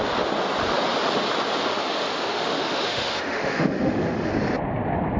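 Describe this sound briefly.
Heavy downpour of rain during a thunderstorm.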